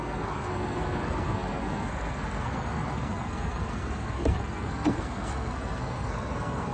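Steady background hum and hiss, with two short knocks about half a second apart a little past halfway.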